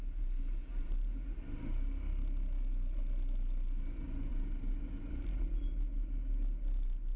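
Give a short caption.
Motor scooters riding in city traffic with buses alongside: engines running steadily under a heavy, fluctuating wind rumble on the camera's microphone.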